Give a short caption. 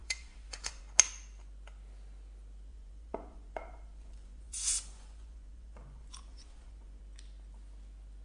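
A bottle of beer being opened: a few sharp metallic clicks and knocks of an opener on the crown cap.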